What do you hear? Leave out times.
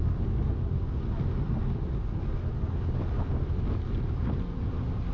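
Wind rushing over the microphone of a camera riding along on a road bicycle: a steady, low rumbling buffet with no breaks.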